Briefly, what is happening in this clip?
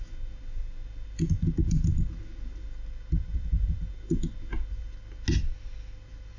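Typing on a computer keyboard in short irregular bursts of keystrokes.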